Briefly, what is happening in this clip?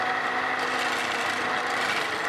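Wood lathe spinning a long square wooden blank while a hand-held turning tool cuts into it: a continuous rasping scrape of wood over a motor hum that wavers in pitch. The blank is being roughed down from square to round.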